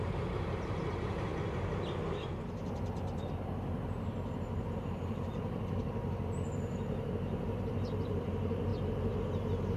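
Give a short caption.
A diesel locomotive engine running at a distance, a steady low drone, with a few short high chirps over it.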